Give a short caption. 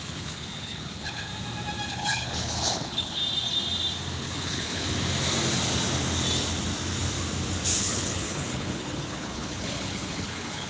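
A loud rumble of passing traffic.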